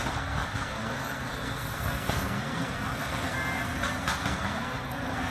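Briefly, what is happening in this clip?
Slow, dense road traffic of cars and trucks driving past, their engines running with pitch rising and falling as they speed up and slow down, with a few sharp knocks.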